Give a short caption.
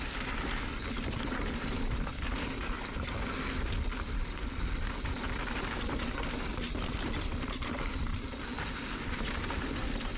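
Mountain bike descending a dusty dirt and rock trail at speed: tyres rolling over gravel in a steady rush of noise, with frequent rattles and knocks from the bike over bumps and rocks, and wind buffeting the microphone.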